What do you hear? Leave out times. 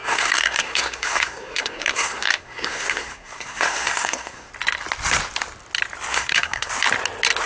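Footsteps crunching through dry fallen leaves and twigs, an irregular run of crackling steps.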